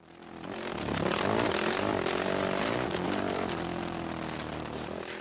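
Sport quad (ATV) engine running and revving as the quad rides a dirt track, its pitch rising and falling with the throttle. It fades in about half a second in and eases off a little near the end.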